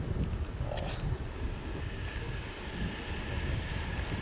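Wind buffeting the microphone of a moving bicycle, a dense low rumble, with a faint steady high whine coming in about two seconds in.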